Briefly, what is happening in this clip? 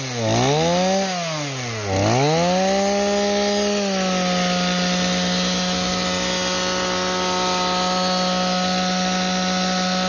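Kawasaki TH34 34 cc two-stroke brush cutter engine held at high throttle with a steady high buzz.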